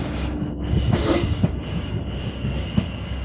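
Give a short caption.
Greater Anglia Class 720 Aventra electric multiple unit moving along the platform, its running noise steady with a high whine.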